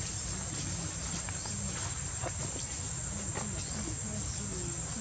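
Steady high-pitched insect drone, with a low rumble underneath and a few faint clicks.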